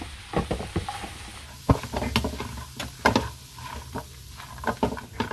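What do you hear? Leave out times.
Utensil knocking, clinking and scraping against a cooking pan in irregular strokes as food is stirred and tossed.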